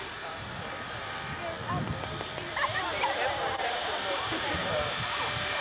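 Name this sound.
engine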